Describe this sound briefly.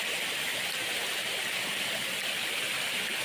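Shallow rocky mountain stream running steadily over stones, an even rushing of water, with a few faint brief clicks on top.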